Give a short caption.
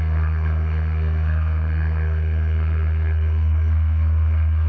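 Pressure washer running while its lance sprays water onto a car's paintwork, a loud steady hum.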